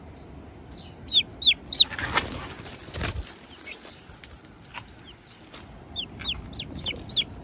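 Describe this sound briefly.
Chick peeping.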